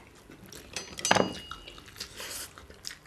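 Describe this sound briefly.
Two people chewing and biting into big steamed chicken momos and spicy black bean noodles, eaten by hand close to the microphone: a steady run of short mouth clicks and smacks.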